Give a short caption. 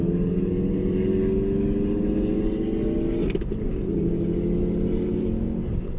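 Ford Focus RS's turbocharged 2.3-litre four-cylinder engine heard from inside the cabin under hard acceleration on a race track, its pitch climbing again and again and dropping back at each gear change or lift for a corner.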